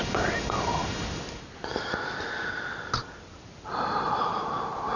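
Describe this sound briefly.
A man whispering quietly.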